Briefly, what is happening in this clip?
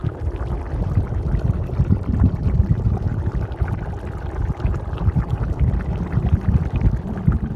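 Mutton stock and rice boiling hard in a large aluminium pot over a wood fire.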